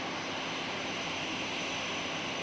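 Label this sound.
jet engine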